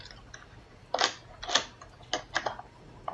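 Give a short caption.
Hands handling a box and its contents close to the microphone: about seven sharp taps and clacks, with short scraping swishes between them.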